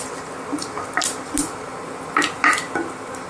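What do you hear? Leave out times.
Mustard seeds crackling and popping in hot mustard oil in a nonstick frying pan.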